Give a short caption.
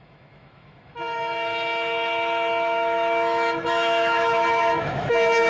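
Indian Railways locomotive horn blowing long blasts.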